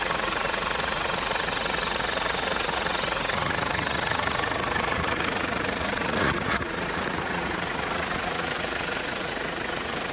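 Off-road 4x4's engine idling steadily, with a brief bump about six and a half seconds in.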